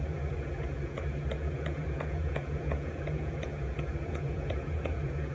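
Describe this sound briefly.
A steady low hum, with a scattering of faint light clicks and taps from handling a plastic snuff can while a dip is taken out.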